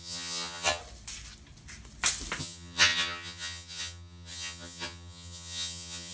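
Long-handled loppers and leafy willow branches being handled on a concrete floor as the top of a willow rod is set up to be lopped off: scattered sharp clicks and knocks, with a low thump about two and a half seconds in.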